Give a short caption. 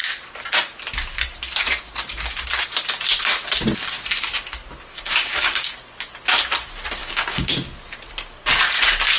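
Thin plastic packaging crinkling, rustling and tearing as a Beyblade X top is unwrapped, with a few sharp clicks of small plastic parts being handled.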